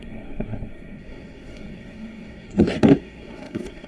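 Metal differential parts knocking as the cross shaft and gears come out of a Subaru R160 carrier and are set down in a cardboard box: a few light clicks, then two sharp knocks close together about three seconds in and another near the end.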